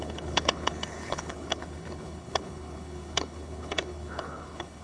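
Handling noise: a dozen or so irregular sharp clicks and taps over a low steady hum that stops near the end.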